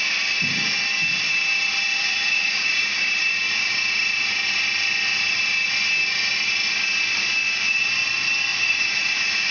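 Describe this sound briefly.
Art-Tech RedWolf radio-controlled model helicopter in flight, its electric motor and rotor giving a steady high whine that wavers slightly in pitch.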